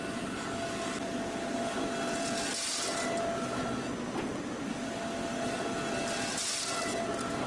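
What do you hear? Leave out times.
Hwacheon L1 2500 double-column machining center milling 6061 aluminium.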